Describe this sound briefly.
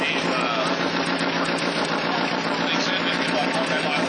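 A motor vehicle engine running steadily at low speed close by, with an even, regular pulse.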